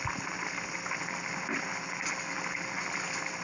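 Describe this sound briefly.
Papaitan broth of beef tripe and offal boiling in a pot.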